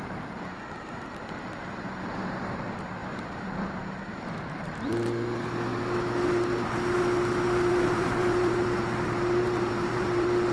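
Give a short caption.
Art-Tech Cessna 182 RC plane's electric motor and propeller whining steadily under a heavy rush of airflow, heard from a camera mounted on the plane.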